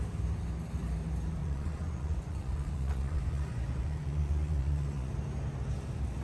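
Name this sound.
car horn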